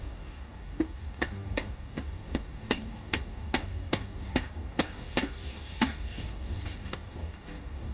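A wooden stick knocking against burning firewood, a run of sharp woody knocks about two or three a second that stops about seven seconds in.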